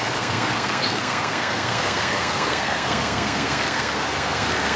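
Rushing water of a waterfall or river rapids, a steady even wash of noise.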